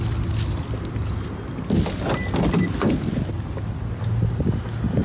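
A quick run of knocks and clatter about one and a half to two and a half seconds in, loudest near the end of the run, over a low steady hum.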